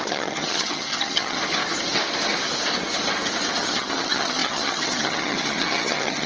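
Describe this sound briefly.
Diesel engine of heavy earthmoving machinery running steadily, a dense, even noise without breaks or pauses.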